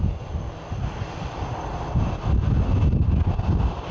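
Jet engines of an Airbus A340-300 (four CFM56 turbofans) running at taxi power: a steady whine over a low, uneven rumble.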